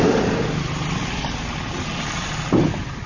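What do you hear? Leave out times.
Diesel engine of a JCB 3DX backhoe loader running.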